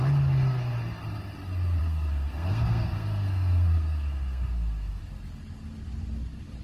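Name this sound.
car engine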